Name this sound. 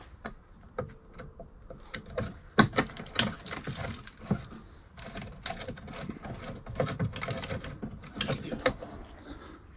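hand tools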